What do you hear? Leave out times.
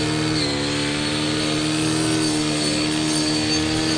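Petrol brush cutter running at high revs while cutting grass, its engine pitch dipping briefly a few times as the blade bites into thick grass.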